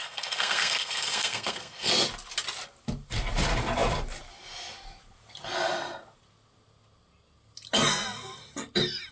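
A person with a pollen allergy coughing and clearing the throat, then sneezing loudly about seven and a half seconds in, with two shorter bursts after it.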